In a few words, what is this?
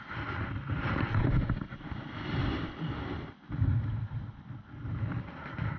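wind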